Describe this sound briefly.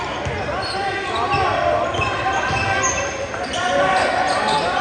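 Basketball game in a reverberant gym.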